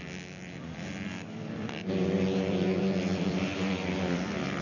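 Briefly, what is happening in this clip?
Several dirt bike engines racing on a dirt track, revving hard with their pitch repeatedly climbing and dropping as riders open and close the throttle, sometimes overlapping as bikes pass.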